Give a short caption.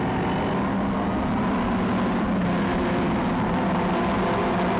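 A field of short-track stock cars racing around an oval, many engines running loud together. Their notes shift as the cars pass through the turn.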